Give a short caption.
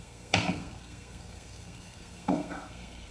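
Wooden spatula stirring strips of beef liver and onion in a frying pan.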